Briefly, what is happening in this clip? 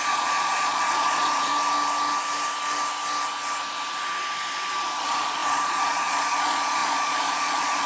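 Hair dryer switched on with a click.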